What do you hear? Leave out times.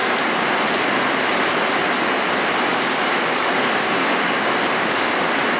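Steady rain falling, an even hiss of drops with faint individual drop ticks over it.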